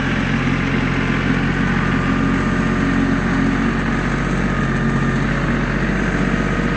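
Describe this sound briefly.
Compact tractor's diesel engine running at a steady speed as the tractor slowly drags a box blade through dirt and gravel.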